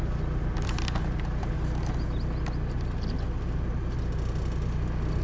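Steady low rumble of a moving open-top sightseeing bus heard from its top deck: engine and road noise mixed with wind on the microphone. A few brief clicks about half a second in.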